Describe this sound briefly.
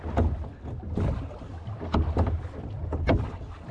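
Small wooden-oared rowboat being rowed: the oars knock and click in their metal oarlocks with each stroke, over water sloshing against the hull.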